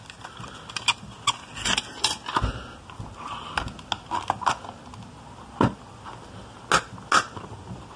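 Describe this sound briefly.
Scattered sharp plastic clicks and knocks from handling a Sony WM-AF59 Sports Walkman: an AA battery and a cassette fitted into its compartments and its buttons pressed. The clicks come irregularly in small clusters.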